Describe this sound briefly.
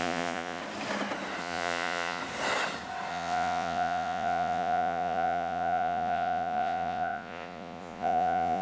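Japanese level-crossing warning bell ringing in a steady, rapidly repeating ding.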